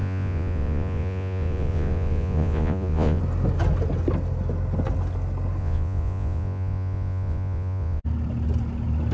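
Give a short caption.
Diesel engines of a JCB 3DX backhoe loader and a tractor running while the loader loads mud.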